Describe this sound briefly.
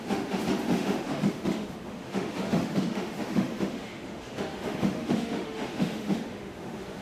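London Underground Piccadilly line 1973 Stock train running slowly alongside the platform, its wheels clattering steadily over rail joints.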